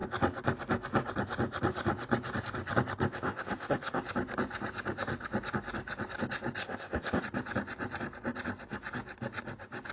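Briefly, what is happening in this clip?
A £5 scratchcard being scratched off by hand in quick, rhythmic back-and-forth strokes that rasp steadily on the card's coating.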